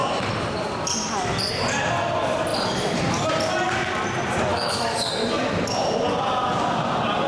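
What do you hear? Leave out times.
Basketball game in a large echoing gym: the ball bouncing on the court, sneakers squeaking, and players calling out to each other throughout.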